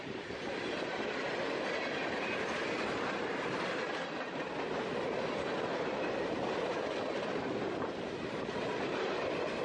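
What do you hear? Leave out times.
Canadian National freight train cars, tank cars and lumber-loaded flatcars, rolling past close by. Their steel wheels clack over the rail joints under a steady rolling rumble.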